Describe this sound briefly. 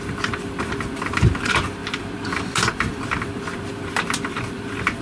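A screwdriver clicks and scrapes against the hard plastic base of a Daewoo SDA1247 as rubber bungs are prised out and screws are worked loose. The taps come at an irregular pace.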